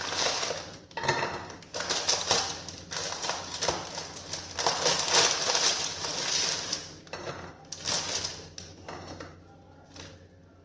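Plastic biscuit packet rustling in a series of bursts as cookies are taken out and set into a glass jar, with small clicks of cookies against the glass. The rustling dies away about nine and a half seconds in, leaving a couple of faint taps.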